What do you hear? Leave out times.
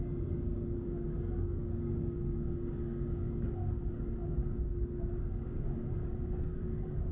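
Huangpu Line 1 tram in motion, heard from on board.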